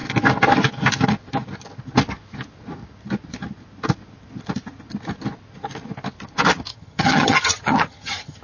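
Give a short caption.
Screwdriver and small metal parts clicking, scraping and rattling as screws are worked out of a metal avionics chassis and its parts are handled and set down on a wooden desk. The clicks come scattered.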